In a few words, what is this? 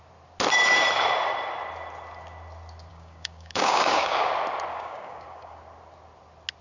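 pistol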